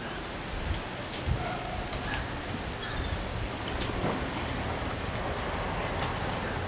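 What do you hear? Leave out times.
Insects droning: one steady, high-pitched buzz that holds the same pitch throughout.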